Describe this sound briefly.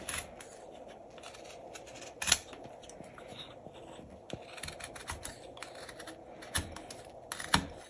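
Knife blade whittling a small piece of soft wood, faint: a run of short scraping shaving cuts and clicks of the blade.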